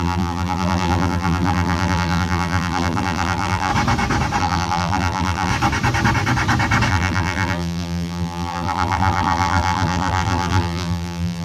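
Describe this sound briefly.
Graphite pencil scratching on drawing paper in quick, short shading strokes, with brief pauses where the pencil is lifted.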